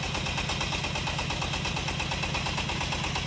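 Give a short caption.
Engine of a small portable hydraulic water well drilling rig running steadily under load, a rapid even chugging as it drives the rig's hydraulics to turn the drill rod.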